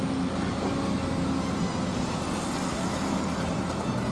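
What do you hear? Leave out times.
Diesel engine of a high-reach demolition excavator running steadily as it works.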